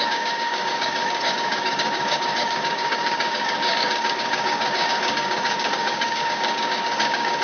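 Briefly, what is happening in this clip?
Brother computerized sewing machine sewing a decorative stitch through calico at a steady speed: a fast, even chatter of needle strokes over a steady motor whine. It starts suddenly.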